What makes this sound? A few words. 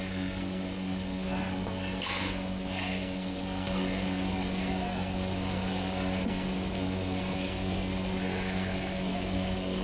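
machine hum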